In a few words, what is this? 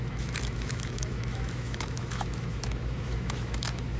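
plastic packaging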